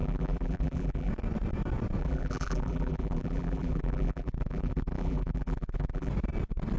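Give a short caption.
Road and wind noise of a car at highway speed, heard from inside the cabin: a loud, steady low rumble.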